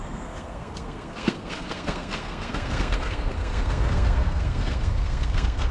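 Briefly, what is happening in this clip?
Bicycle riding noise on a dirt and gravel riverside path.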